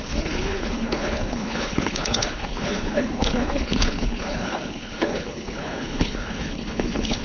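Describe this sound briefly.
Mountain bike rolling fast down a dirt and leaf-litter trail: steady tyre and rushing noise with frequent knocks and rattles from the bike over bumps.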